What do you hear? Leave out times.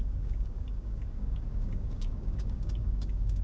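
Peugeot 406 driving along a road.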